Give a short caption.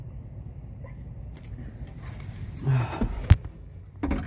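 Handling noise at close range.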